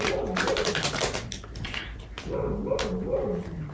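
A dog whining faintly in two drawn-out, wavering stretches, one at the start and one past the middle, with light clicks of tarot cards being shuffled.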